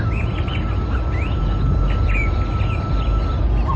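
Forest ambience of many small birds chirping and twittering in quick short calls, over a low steady rumble. A single long, steady high tone holds through most of it.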